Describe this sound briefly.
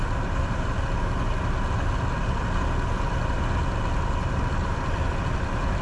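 Semi-truck cruising steadily on the highway: a constant low engine and road drone, with a few faint steady tones above it and no change in pace.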